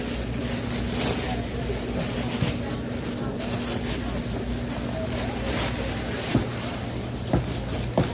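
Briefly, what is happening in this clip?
Grocery store ambience: a steady low hum with indistinct voices in the background.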